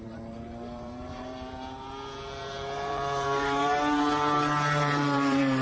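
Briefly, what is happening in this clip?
Aerobatic RC model airplane flying overhead, its motor and propeller making a steady pitched drone.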